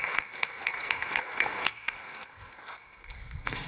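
Audience applause, with sharp single claps standing out about four times a second. It dies away about two seconds in.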